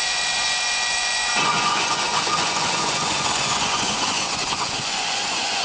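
DeWalt brushless cordless drill turning a carbide hole saw at low speed. The motor first gives a steady whine; about a second in, the saw teeth bite into the wall and a rough cutting noise covers the whine as the hole is cut.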